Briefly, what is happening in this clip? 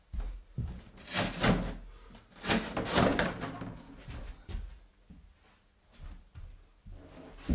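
Mobility scooter's plastic body shroud being handled and lifted off.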